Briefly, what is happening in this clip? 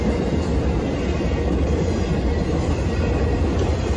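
Intermodal freight train of double-stack containers and trailers on flatcars rolling steadily through a grade crossing, its wheels rumbling and clacking on the rails.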